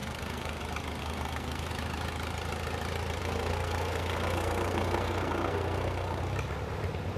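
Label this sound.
tractor engine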